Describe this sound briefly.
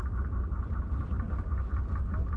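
Sportfishing boat's engine running steadily: a constant low rumble with a fast, even pulse over it.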